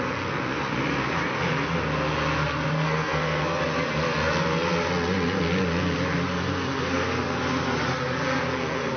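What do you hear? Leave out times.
A pack of winged outlaw karts racing on a dirt oval, several small engines running hard together. The sound swells and fades a little as the field circles.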